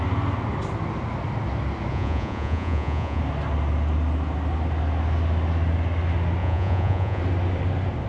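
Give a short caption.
Road traffic with a heavy diesel engine running close by: a steady low drone under the hiss of passing vehicles.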